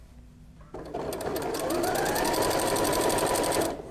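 Janome sewing machine stitching a wide zigzag to attach lingerie elastic to stretch fabric. About a second in the motor starts and its whine rises as it speeds up, then it runs steadily at a rapid, even stitch rate and stops just before the end.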